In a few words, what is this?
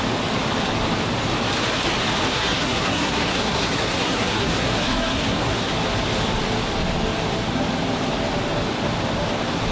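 background noise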